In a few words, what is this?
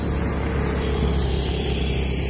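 vehicle engine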